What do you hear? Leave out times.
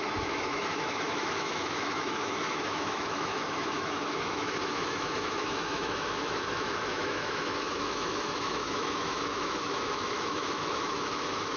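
Hair dryer blowing steadily, with a faint motor whine, heating a phone screen to soften its adhesive.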